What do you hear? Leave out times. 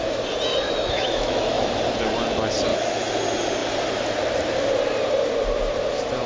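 Steady murmur of a football stadium crowd.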